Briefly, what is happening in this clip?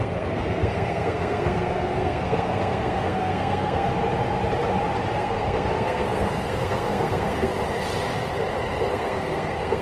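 Electric trains running past on the tracks, a continuous rumble of wheels on rail.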